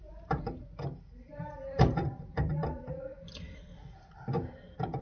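Clicks and knocks of a length of copper pipe being handled against a copper pipe stub, the sharpest about two seconds in and a few more near the end, with some low muttering between them.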